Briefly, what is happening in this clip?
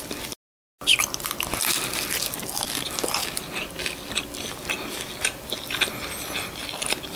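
A person chewing crunchy toasted sourdough grilled cheese, a run of crisp crunches as the crust breaks.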